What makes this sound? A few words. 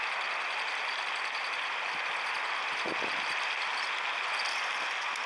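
ambient noise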